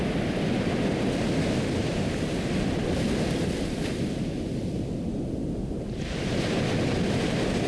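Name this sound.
ocean waves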